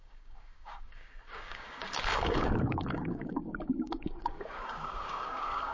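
A person plunged backwards into a baptistry tank: a sudden loud splash about two seconds in, a muffled rush of water while he is under, then water streaming and sloshing as he is lifted back up.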